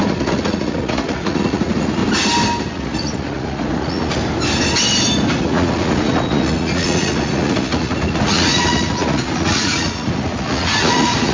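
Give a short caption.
Loaded freight gondola cars rolling past.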